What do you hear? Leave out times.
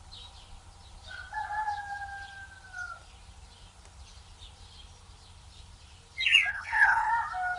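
Birds chirping: about ten short, sharply falling chirps scattered through.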